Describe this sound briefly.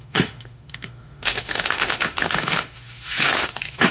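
A new deck of oracle cards being shuffled by hand.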